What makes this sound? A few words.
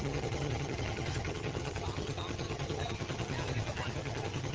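vehicle engine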